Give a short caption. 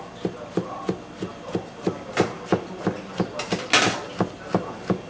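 Chef's knife chopping a roll of thin fried-egg sheets into strips.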